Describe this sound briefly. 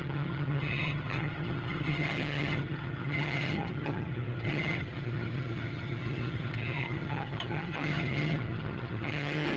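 Juki industrial sewing machine with its motor humming steadily.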